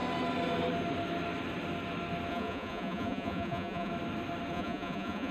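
Steady machine hum and whir of a large-format inkjet printer running, with a few faint steady tones over it.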